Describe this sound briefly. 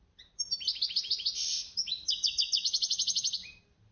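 European goldfinch singing.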